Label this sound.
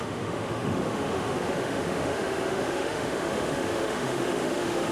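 fire truck siren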